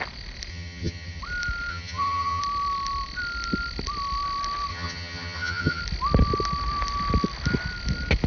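A clear whistled two-note call, a short higher note followed by a longer lower note held level, repeated about four times at an even pace. A scatter of sharp clicks gets busier in the second half, with one loud click near the end.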